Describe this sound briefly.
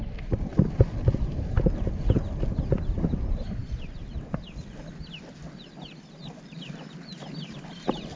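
Mountain bike rattling and knocking over a rough dirt trail, with a steady rumble of tyres and wind on the handlebar-mounted microphone.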